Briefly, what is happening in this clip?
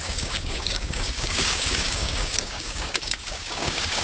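Wind buffeting the microphone: a steady, noisy rush with a heavy low rumble that rises and falls in gusts.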